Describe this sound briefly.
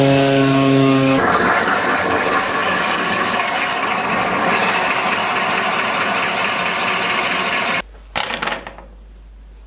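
Cordless drill spinning up with a steady motor whine.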